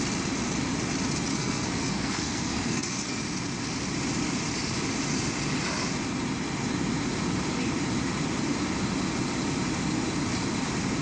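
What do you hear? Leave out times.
Fire engines' diesel engines running steadily at pumping revs, a continuous low rumble, with the steady hiss of hose streams spraying water.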